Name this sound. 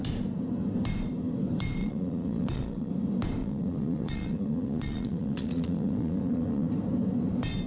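blacksmith hammer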